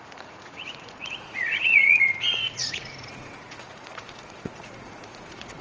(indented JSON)
{
  "title": "Dartington, Devon, UK - soundcamp2015dartington blackbird",
  "date": "2015-05-02 17:00:00",
  "latitude": "50.45",
  "longitude": "-3.69",
  "altitude": "51",
  "timezone": "Europe/London"
}